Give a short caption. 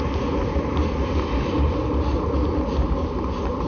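Steady low rumble of a bicycle rolling slowly uphill on rough asphalt, heard through a bike-mounted camera: road vibration and wind on the microphone, with scattered faint clicks.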